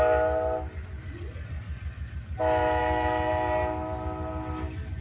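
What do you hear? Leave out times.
Amtrak #821's locomotive horn sounding a multi-note chord in a series of blasts, the pattern blown for a grade crossing.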